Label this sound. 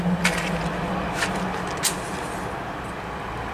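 model traction engine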